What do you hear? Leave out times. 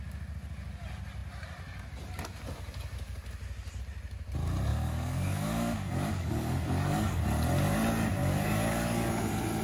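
ATV engines revving hard and easing off in repeated surges of throttle.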